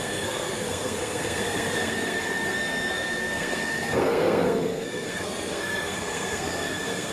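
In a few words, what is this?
turbocharger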